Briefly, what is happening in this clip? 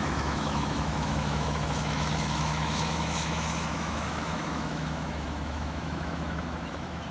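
Rice combine harvester with a Hino 195 turbo diesel engine running steadily under load.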